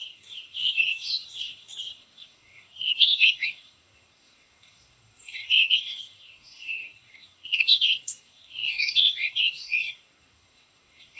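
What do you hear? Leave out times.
Small birds chirping and twittering.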